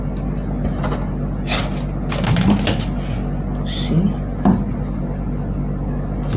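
Paper and drafting tools being handled on a table: a few rustles and sharp clicks, bunched together about two and a half seconds in, with one sharp click near the five-second mark.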